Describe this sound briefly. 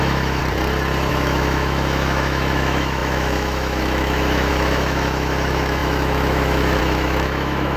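Chainsaw engine running steadily while ripping a hardwood log lengthwise into lumber.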